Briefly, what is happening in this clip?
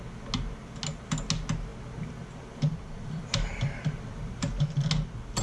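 Hands handling thread and small metal parts at a leather sewing machine's hook and needle, making irregular light clicks and taps with a couple of brief rasps.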